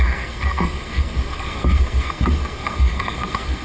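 Wind buffeting the camera microphone in low, irregular rumbling gusts, with a couple of faint knocks about two seconds in.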